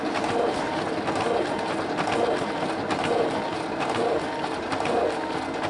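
Canon iR6000 photocopier running a continuous copy job: a steady machine sound with a clunk and click repeating a little under once a second as each copied sheet is fed and ejected into the output tray.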